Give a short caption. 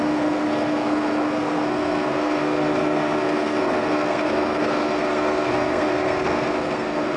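Helicopter in flight, heard from on board: a steady engine and rotor drone, an even hum with a higher whine over a rushing noise.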